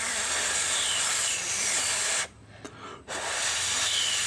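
Hot water running from a tap, rinsing off printer ink; it stops about two and a half seconds in and starts again a second later.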